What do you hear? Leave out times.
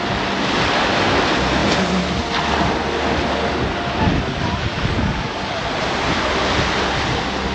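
Small waves breaking and washing up on a sandy shore.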